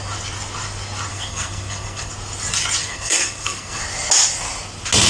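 A fork stirring fish through flour on a plate, giving a few short, sharp scrapes, about three in the second half, over a faint steady low hum.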